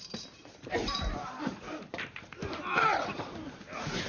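Men grunting and crying out as they grapple in a bare-handed fight, with short voiced cries about a second in and again near three seconds, and a light clink.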